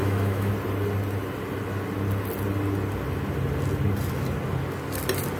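Steady electrical hum and fan whir of an induction cooktop running under a frying pan. A few faint clicks of a spatula against the pan come near the end.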